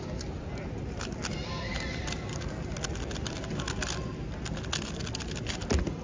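A 3x3 speedcube turned very fast by hand: a dense run of quick plastic clicks and clatters from the layer turns for a few seconds, ending with a sharp slap as the hands come down on the StackMat timer pads to stop it.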